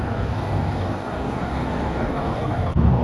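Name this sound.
semi truck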